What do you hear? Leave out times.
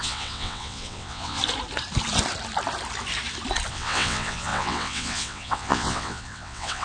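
Shallow river water splashing and trickling around wading legs and a bamboo-framed fishing net pushed through it, in short irregular splashes.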